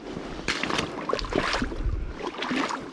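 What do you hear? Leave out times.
Irregular squelching and splashing in mud and shallow puddled water, in short uneven strokes.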